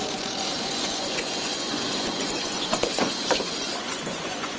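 Steady factory-floor noise inside an airliner fuselage under assembly: an even hiss with a faint high whine. A few sharp clicks and knocks come about three seconds in as workers handle the interior panels.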